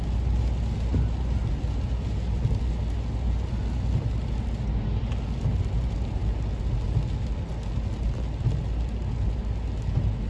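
Steady cabin noise of a car driving on a wet road in rain: a low road and engine rumble under the hiss of tyres on wet tarmac and rain on the windscreen.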